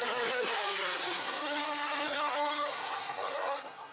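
Ferrari 599XX's V12 engine passing at speed on a wet track: loudest about half a second in, its pitch dropping as it goes by, then holding a steady note as it pulls away, with the hiss of water spray thrown up by the tyres. The sound drops off suddenly near the end.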